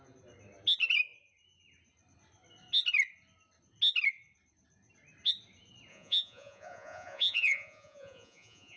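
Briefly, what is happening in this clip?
Sooty-headed bulbul (kutilang) lure call.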